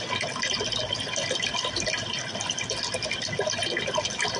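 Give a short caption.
Aquarium water trickling and splashing steadily, with many small drips and pops.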